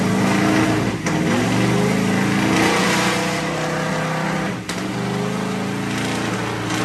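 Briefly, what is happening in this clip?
Twin-turbo 427-cubic-inch LS V8 running on a hub dyno.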